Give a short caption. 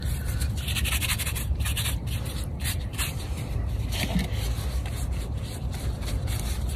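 Stiff paintbrush scrubbing white paint onto rough cast concrete, a run of rapid, irregular scratchy brush strokes, over a steady low rumble.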